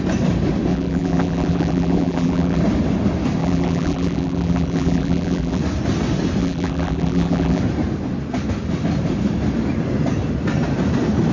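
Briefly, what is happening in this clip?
Freight train's tank cars and covered hoppers rolling past close by: a steady, loud rumble of steel wheels on the rails, with a running clatter of clicks from the wheels.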